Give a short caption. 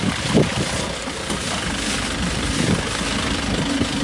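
Safari jeep driving over a rutted dirt track: steady engine and road noise.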